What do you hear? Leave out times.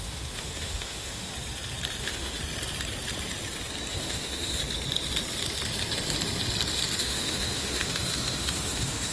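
Small live-steam model locomotive running past, its exhaust hissing steadily, louder as it comes closest and fading as it draws away.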